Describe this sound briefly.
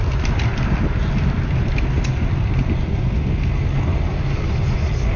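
Riding a road bike on a paved road with traffic: steady wind rumble on a GoPro Hero 8 action camera's microphone, with tyre and road noise.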